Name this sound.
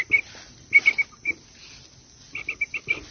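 bird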